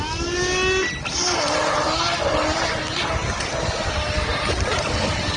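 Feilun FT012 RC speedboat's brushless electric motor whining up in pitch for about a second and a half as throttle is applied, then running on at a wavering pitch as the boat speeds off through choppy water, over a steady hiss of wind and water.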